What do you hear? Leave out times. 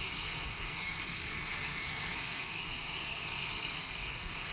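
F/A-18 jet engines running steadily while the jet waits on the catapult: a constant high-pitched whine over a continuous rush of noise.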